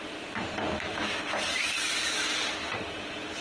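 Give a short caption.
Battery-cell jig plate being handled and fitted into the machine's aluminium jig holder.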